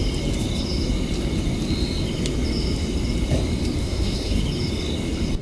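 Night outdoor ambience of insects chirping in repeated short trills over a steady low rumble. It cuts off sharply a little before the end, leaving quiet room tone.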